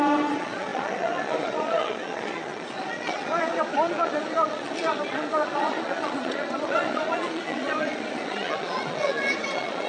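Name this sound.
train horn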